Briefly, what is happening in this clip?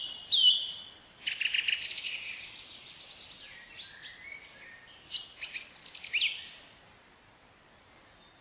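Birdsong from several birds.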